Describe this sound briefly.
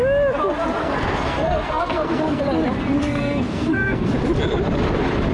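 Riders on a moving amusement-park ride shouting and laughing.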